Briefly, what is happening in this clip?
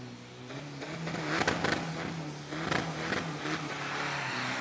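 Isuzu diesel pickup doing a burnout, engine held at high revs and the rear tyre spinning with a loud hiss.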